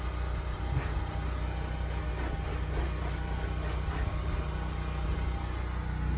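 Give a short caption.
A steady low engine drone.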